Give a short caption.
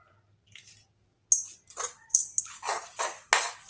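Metal spoon scraping the inside of an iron kadai, scooping out the last of the tempering oil and fried spices.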